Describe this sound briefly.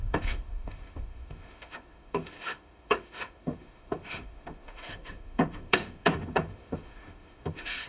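A hand spreader scraping and smearing adhesive across a wooden board in short, irregular strokes.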